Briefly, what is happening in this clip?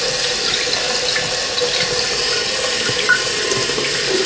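Water running steadily from a tap into a bathroom washbasin.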